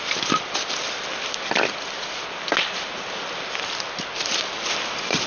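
Split firewood logs being stacked by hand, wood knocking on wood in about four separate clacks, the loudest about halfway through.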